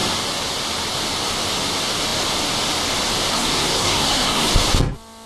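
Steady, loud hiss of noise like static on the broadcast feed. A few short knocks come about four and a half seconds in, then the audio cuts out to dead silence.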